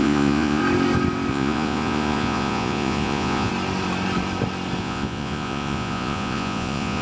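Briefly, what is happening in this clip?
Motorcycle engine running while riding along a road, over a steady rushing noise.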